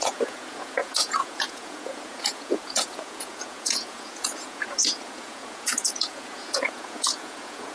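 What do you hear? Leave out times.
Close-up mouth sounds of a person eating fried tempeh fritters: scattered wet clicks and crisp crunches as the fried batter is chewed.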